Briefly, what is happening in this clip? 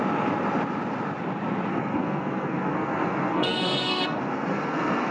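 Yamaha MT-15's 155 cc single-cylinder engine running steadily at speed in high gear under a steady rush of wind and road noise.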